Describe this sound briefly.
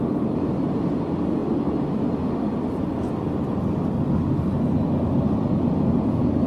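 Steady low rumble of the Al Boraq high-speed train running at speed, heard from inside its double-deck Alstom Euroduplex carriage.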